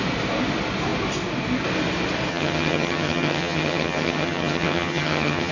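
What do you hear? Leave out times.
Steady background din: a constant hum and rumble with a faint high, steady whine and a few light clicks.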